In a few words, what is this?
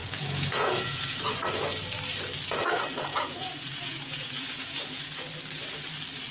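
frying pan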